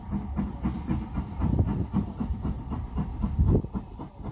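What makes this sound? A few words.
steam train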